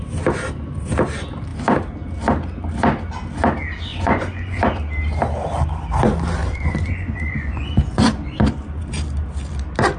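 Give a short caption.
Knife chopping on a wooden cutting board.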